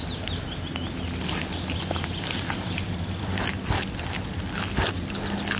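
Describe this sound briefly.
Rubber Hunter wellington boots squelching in thick, sticky mud, with irregular wet crunches as the feet work loose and step down again.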